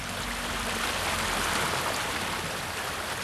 Soundscapes > Nature
Sea in Ushant
The calm waves of YUZIN beach in Ushant. Recorded with a Zoom H4N Pro